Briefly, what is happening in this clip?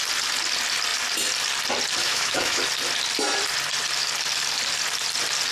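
White German sausages sizzling in shallow oil in a nonstick frying pan.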